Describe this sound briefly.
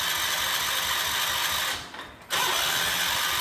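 The rebuilt engine of a Gravely 812 garden tractor being cranked over on its electric starter in long runs, with a steady whine and even pulsing.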